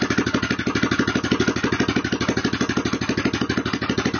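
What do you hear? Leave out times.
Robin EY28D 7.5 hp single-cylinder four-stroke engine running at a steady idle, its even firing pulses unchanging.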